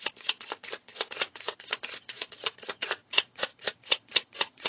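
A deck of tarot cards being shuffled by hand, hand to hand, giving a steady, even run of quick card slaps at about five a second.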